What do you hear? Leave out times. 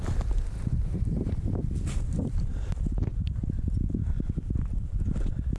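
Footsteps of hikers walking up a forest trail, an uneven run of short steps and scuffs, over a steady low rumble on the handheld camera's microphone.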